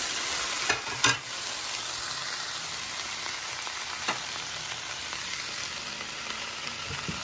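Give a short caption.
Vegetables (potato, onion, carrot and green beans) sizzling steadily in a lightly oil-sprayed frying pan, with a few sharp knocks.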